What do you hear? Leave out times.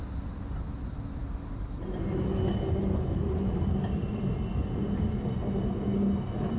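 Melbourne tram running on its rails with a steady low rumble and a few held tones.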